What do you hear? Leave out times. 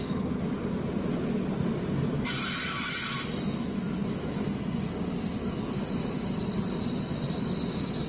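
SBB passenger coaches rolling slowly through the station, their steel wheels squealing on the rails in repeated high-pitched episodes over a steady rumble, with scattered clicks over rail joints.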